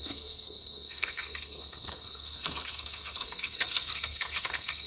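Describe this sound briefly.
Steady high-pitched chorus of crickets and other insects.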